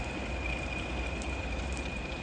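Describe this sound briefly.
Class 20 diesel locomotive's English Electric engine rumbling as the train draws away, fading steadily into the distance, with a steady high-pitched whine over the low rumble.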